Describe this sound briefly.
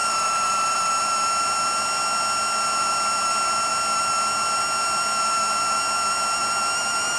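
Racerstar 2514 1498KV brushless motors spinning HQProp 7040 propellers on an FPV quadcopter in steady flight: a steady high whine over a rushing hiss.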